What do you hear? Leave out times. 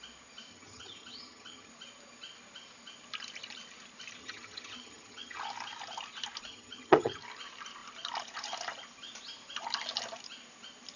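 Grated coconut being squeezed by hand in water to wring out coconut milk: liquid splashing and dripping into a bowl in several short bursts.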